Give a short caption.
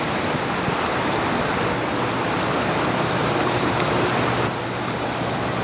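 Steady rush of water churned along the hull of a large cargo ship passing close by, with the ship's low engine drone underneath.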